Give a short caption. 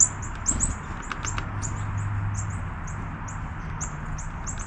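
Small songbirds at a feeder chirping over and over in short, high notes, with a few sharp clicks and taps.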